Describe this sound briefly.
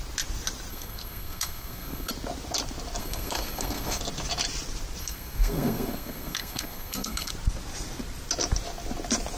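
Irregular small metallic clicks and clinks of lug nuts and a socket being worked onto wheel-spacer studs by hand.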